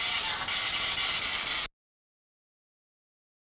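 Static hiss pulsing about four times a second, which cuts off abruptly to dead silence a little over one and a half seconds in.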